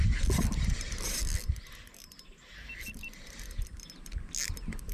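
Spinning reel being cranked with light metallic clicking as the lure is retrieved. Low thumps and rumble from rod handling come in the first second or so, and the sound quietens after that.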